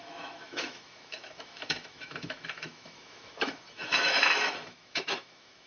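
Aluminium extrusion parts and their screws and washers clicking and knocking as they are handled and fitted together, with a short scrape about four seconds in as metal slides against metal or the bench.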